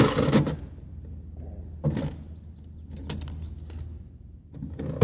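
A handful of separate knocks and rustles of handling, the loudest near the end, over a steady low hum.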